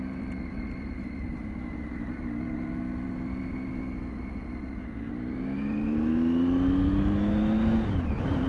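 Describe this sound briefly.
Triumph Tiger 800 XCx's three-cylinder engine running at a low, steady speed.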